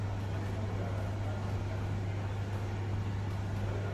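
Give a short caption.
Gym room ambience: a steady low hum over a background of even noise.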